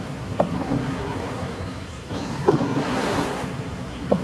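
A wooden paddle stroking through river water: a soft swishing surge swells up about halfway through, with a few small clicks and faint bird chirps.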